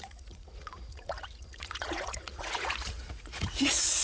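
Water trickling and sloshing around a peacock bass held at the surface beside a boat for release, with a loud splash near the end as the fish kicks free.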